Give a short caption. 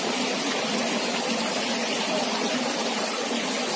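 Water jetting from an inflow pipe into trout-rearing tanks: a steady rushing splash.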